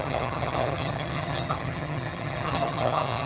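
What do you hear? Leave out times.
Cat D3C crawler dozer's six-cylinder Cat 3046 diesel engine running steadily as the dozer travels, with clatter from the steel tracks and running gear.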